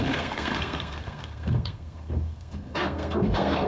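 Hands handling a diamond-plate metal floor: knocks and scraping about three seconds in, over a steady hiss.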